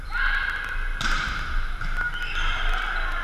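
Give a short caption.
Indoor volleyball rally: the ball struck sharply a few times.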